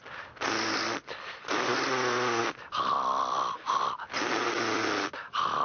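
A man imitating an impala ram's rutting call: a run of about five loud, rough snorts and guttural grunting roars, close to the microphone.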